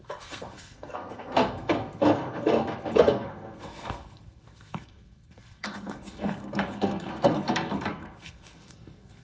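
Bleacher stabilizer jack being cranked by hand: the metal crank and screw run in two spells of quick, rough clattering, the second starting about six seconds in.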